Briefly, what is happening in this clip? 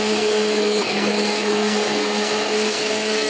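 Hand-held immersion (stick) blender running steadily in a pot, puréeing a potato and lettuce soup.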